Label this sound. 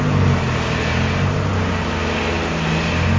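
motor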